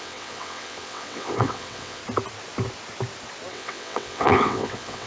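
Knocks and bumps on an inflatable kayak while a fishing rod is worked: several soft knocks, then one loud sharp knock near the end.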